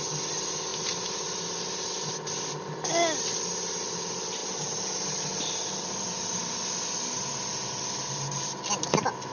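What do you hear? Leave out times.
Gravity-feed paint spray gun spraying paint onto a van's body panels: a steady hiss of compressed air and paint mist.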